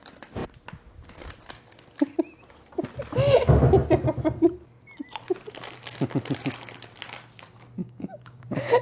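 Crinkling and small clicks of a dog treat's packaging being handled, with a woman laughing about three seconds in, the loudest sound.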